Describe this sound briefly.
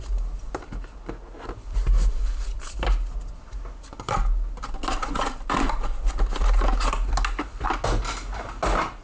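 Plastic wrapping being torn and crinkled.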